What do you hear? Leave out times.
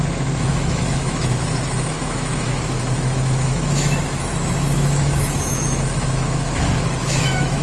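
Garbage truck's diesel engine idling steadily while it empties a cart with its lifting arm, with a few brief sharp sounds like air-brake hisses or clanks.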